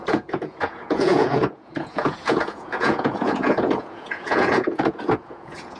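Irregular knocks, rattles and scrapes of a plastic fuel jug, hose and battery-powered fuel transfer pump being handled while the pump's pickup tube is fitted into the jug.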